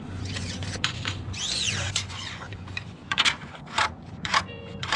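Pencil scratching marks onto a wooden framing board, with a run of short strokes about two a second in the second half, over a faint steady low hum.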